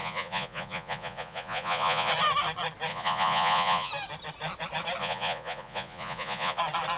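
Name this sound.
waterfowl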